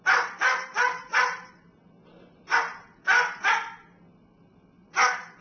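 White cockatoo mimicking a dog's bark: nine short, loud barks in bursts of four, three and two.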